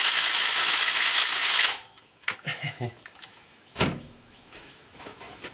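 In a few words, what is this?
power tool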